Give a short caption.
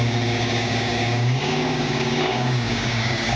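Ford Mustang GT's 347 cubic-inch stroker small-block V8 idling through Flowmaster mufflers on the freshly built engine's first start. The idle is steady.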